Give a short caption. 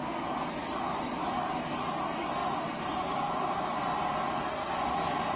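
Handheld blowtorch flame running with a steady hiss as it is played over wet oil paint.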